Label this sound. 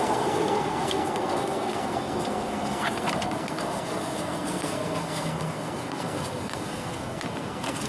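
trim tool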